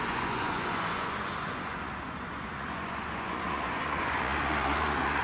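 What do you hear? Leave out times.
Beechcraft King Air twin-turboprop engines and propellers heard from a distance as the aircraft rolls along the runway.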